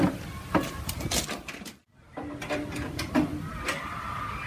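Sheet-metal side panels of a miniature diesel locomotive being unlatched and lifted off: a run of knocks and clunks, the loudest at the start, broken off by a cut about two seconds in and followed by fainter knocks.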